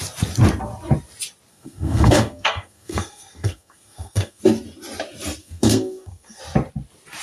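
Clothes in a mesh laundry bag being stuffed by hand into a front-loading washing machine drum: an uneven run of knocks, bumps and rustles, with a few louder thumps.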